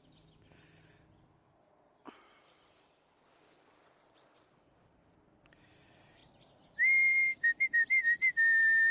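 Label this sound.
whistle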